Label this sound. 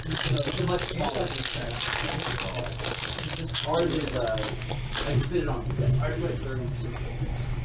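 card pack wrapper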